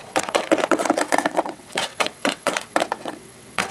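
Irregular sharp clicks and taps with a crinkly rustle in the first second and a half, typical of hands moving plastic toy figures across a tabletop.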